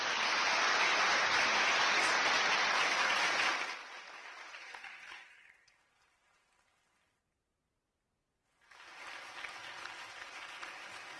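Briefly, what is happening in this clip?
Audience applauding in a hall.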